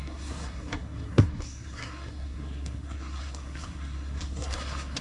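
Steady low hum of a fishing boat's motor, with water lapping against the hull and a few knocks on the boat. The loudest knock comes about one and a half seconds in.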